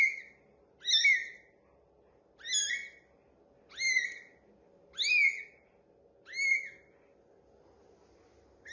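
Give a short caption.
Newborn kitten mewing.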